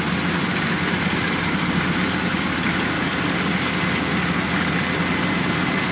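Kubota DC-105X combine harvester running with a loud, even engine drone that holds steady throughout.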